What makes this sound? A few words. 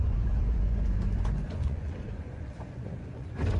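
engine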